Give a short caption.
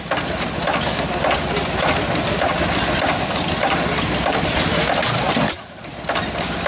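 Vintage horizontal stationary engine running unloaded.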